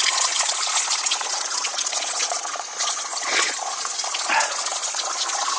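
Spring water pouring steadily from a plastic pipe outlet and splashing into a small stone-lined pool below.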